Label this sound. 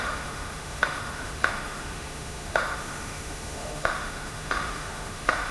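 fire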